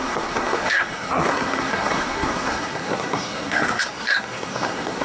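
Small Pomeranian giving short, sharp yipping barks: one about a second in, then two in quick succession about four seconds in.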